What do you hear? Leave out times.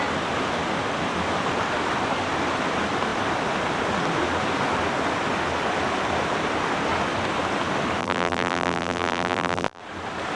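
A river running past, a steady rush of water.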